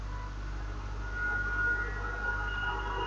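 Steady low electrical hum with room noise, with faint high thin tones coming in about halfway through.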